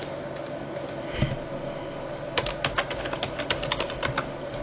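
Computer keyboard being typed on: a quick run of key clicks from about two to four seconds in, over a faint steady hum.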